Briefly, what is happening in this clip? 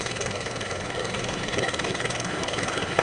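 Scissors cutting thin patterned paper, heard faintly.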